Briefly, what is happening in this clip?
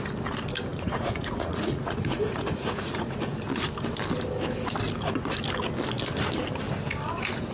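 Eating sounds from two people eating mutton curry and rice by hand: chewing and biting with wet mouth smacks, and fingers mixing rice on the plates.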